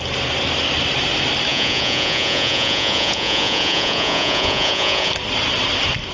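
Steady rushing noise on a police body-camera microphone outdoors, with a vehicle engine idling underneath; a single spoken 'yeah' at the very start.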